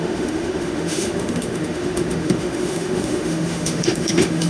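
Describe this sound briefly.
Wooden rolling pin rolling out dough on a floured marble board.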